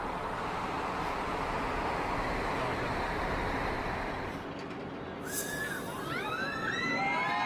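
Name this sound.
roller coaster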